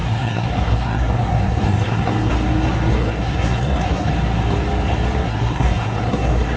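JR West 221 series electric train running, heard from inside the passenger cabin of motor car Moha 221-66: a steady low rumble of wheels and running gear. A faint whine slowly rises in pitch through the second half.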